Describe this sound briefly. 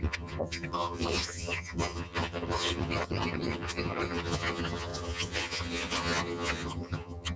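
Close-miked eating: bites into a smoked sausage coated in cheese sauce and chewing, a dense run of small wet clicks and crackles.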